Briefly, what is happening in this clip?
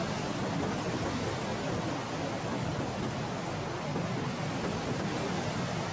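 Rushing white water of Huka Falls, the Waikato River forced through a narrow rock channel, heard as a loud, steady wash of noise.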